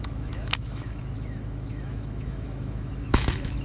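A fishing rod is cast, a short swish about three seconds in, after faint clicks from the baitcasting reel being handled. A steady low hum runs underneath.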